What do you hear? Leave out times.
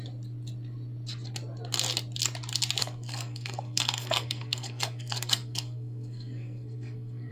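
Scissors snipping clear plastic tape, with the tape crinkling.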